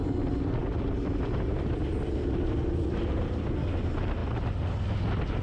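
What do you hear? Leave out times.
Motorcycle riding at speed: the engine running steadily under wind noise buffeting the microphone.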